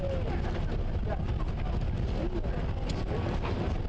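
Steady wind rumble buffeting the microphone, with scattered voices from a crowd underneath.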